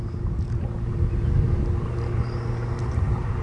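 A boat motor idles with a steady low hum over a continuous low rumble.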